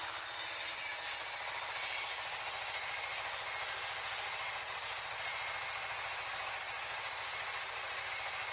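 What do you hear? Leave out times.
Vertical band sawmill blade running and cutting lengthwise through a log, a steady, loud, high-pitched sawing noise.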